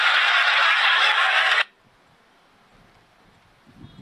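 A loud, steady hiss of noise that cuts off abruptly about two seconds in, followed by a faint low rumble.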